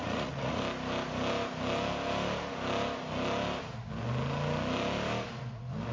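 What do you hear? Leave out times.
Muscle car doing a burnout.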